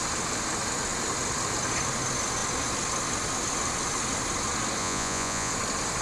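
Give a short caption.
Citroën C5 (first-generation facelift, 2.0-litre) engine idling steadily, heard from outside at the front grille.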